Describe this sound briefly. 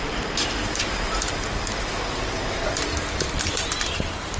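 City street ambience picked up by a handheld camera on the move: a steady low rumble with scattered short clicks and rustles of handling.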